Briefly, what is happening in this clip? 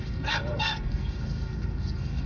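Geese honking.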